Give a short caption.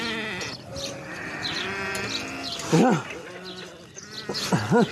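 A flock of sheep bleating, many calls overlapping one after another.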